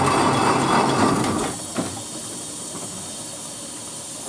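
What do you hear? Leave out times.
Steam traction engine on the move.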